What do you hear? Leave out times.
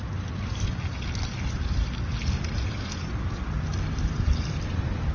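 Water poured from a plastic cup splashing onto bare dirt in several short pours, over a low rumble.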